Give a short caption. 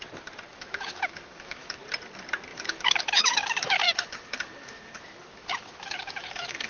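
Screwdriver and small metal fittings clicking and scraping as a plasma-cut metal lightning bolt is screwed onto a sculpture's horns: irregular light clicks with a few short scratchy rasps.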